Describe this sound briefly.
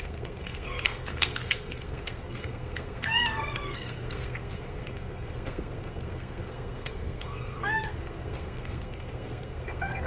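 Kitten eating wet food from a ceramic bowl: a steady run of small wet clicks from chewing and lapping. Short high kitten mews rise and fall several times.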